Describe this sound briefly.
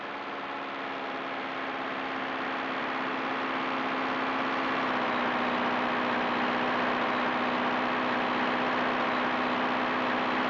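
Propeller aircraft piston engine running with a steady drone.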